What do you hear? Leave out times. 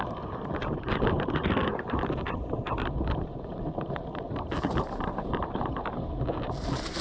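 Mountain bike rolling along a leaf-covered dirt trail: a steady rumble of tyres on the ground with many short rattles and clicks from the bike over bumps, and wind buffeting the microphone.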